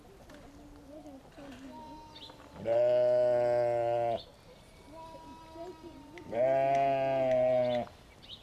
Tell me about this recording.
Moutons au jardin François, Zoom H6 et micros Neumann